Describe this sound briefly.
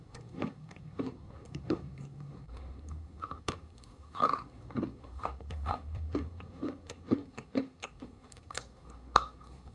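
A person biting into and chewing a dry chunk of white eating clay.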